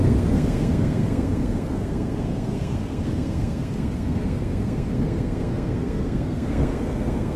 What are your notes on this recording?
incoming tide ... in the lee of a wall ... blowing a hooley ... lavalier mics clipped to a bag ...